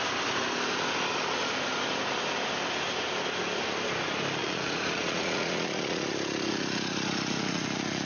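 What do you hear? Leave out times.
Heavy cargo truck's diesel engine labouring up a steep hill, mixed with tyre and traffic noise.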